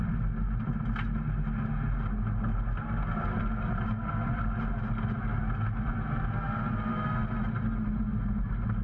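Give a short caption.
Rally car engine heard from inside the caged cockpit at speed: a loud, steady drone with the revs rising and falling over and over as the driver accelerates, lifts and changes gear.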